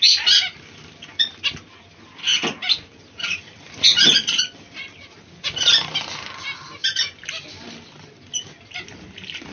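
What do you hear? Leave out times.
Aviary finches, zebra finches among them, calling in short, scattered chirps.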